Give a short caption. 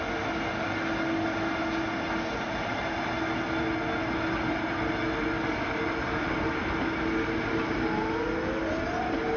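NS Class 186 (Bombardier TRAXX) electric locomotive on the move, its traction equipment giving off several steady whining tones; one tone rises in pitch as it gathers speed.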